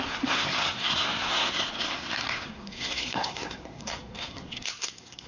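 Crisp pita chips being crushed by hand and scattered onto a fattoush salad: a dense crackling crunch that thins out in the second half, with one sharp snap near the end.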